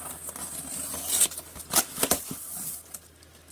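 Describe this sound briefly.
Cardboard shipping box and its packing tape scraping and rustling under the hands as the box is opened.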